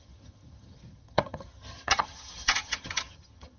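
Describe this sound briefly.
Handling sounds on a wooden table.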